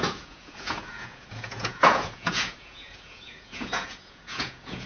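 Handling noises from a CRT TV chassis as a new capacitor is pushed into its power-supply circuit board: an irregular string of short scrapes, clicks and rustles, the loudest about two seconds in.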